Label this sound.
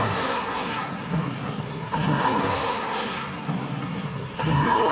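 car exhaust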